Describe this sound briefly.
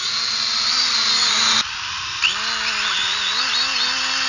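Small toy quadcopter drone's propeller motors whining at a high pitch that wavers up and down as it hovers and manoeuvres.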